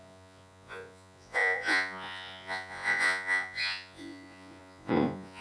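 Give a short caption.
Fork and knife clinking and scraping against a plate as food is cut and eaten: a string of separate clinks and knocks, some with a short ringing tone.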